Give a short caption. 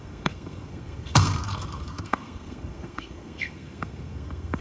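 Tennis racket striking balls fed from a ball machine.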